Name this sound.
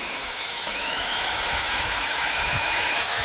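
power tool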